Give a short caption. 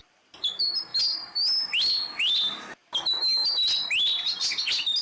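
Malaysian pied fantails calling: dense runs of high chirps and quick down-slurred notes.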